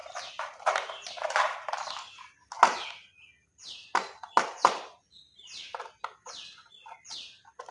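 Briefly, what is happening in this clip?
Small birds chirping over and over in short, quickly falling high chirps. Mixed in are irregular clicks and scrapes of a screwdriver and copper wire being worked into switchboard terminal screws.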